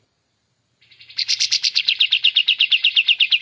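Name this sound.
bulbul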